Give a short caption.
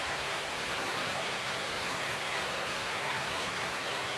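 Shallow stream rushing and splashing over a rocky bed and small ledges, a steady even rush of water.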